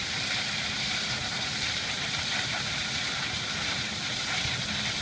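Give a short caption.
Diamond wire saw, an old slurry wire saw converted to diamond wire, running through a granite block.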